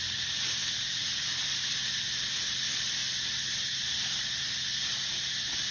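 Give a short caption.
Forest ambience: a steady high-pitched insect drone.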